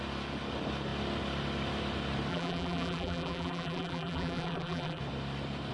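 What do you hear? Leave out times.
Outboard motor running steadily at speed, pushing an aluminium boat along a river, with a hiss of water rushing past the hull.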